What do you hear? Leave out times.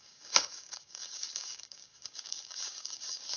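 Plastic shrink-wrap crinkling as it is handled and worked off a DVD box set, with a few sharp clicks.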